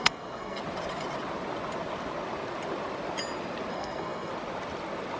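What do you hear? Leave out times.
Shallow stream running steadily over stones, a continuous rushing of water, with a few brief sharp clicks.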